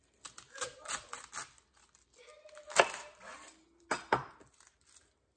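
Chef's knife slicing through a small savoy cabbage head on a bamboo cutting board: crisp crunching of the leaves, then a sharp knock of the blade meeting the board about two and a half seconds in, and two more quick knocks about a second later.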